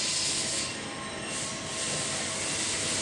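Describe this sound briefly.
CNC vertical machining center milling metal under flood coolant: a steady hiss of coolant spraying against the enclosure, with thin whining tones from the cut that come and go.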